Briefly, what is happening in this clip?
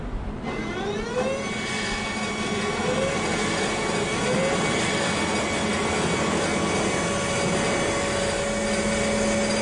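Boom lifts' electric hydraulic drives running.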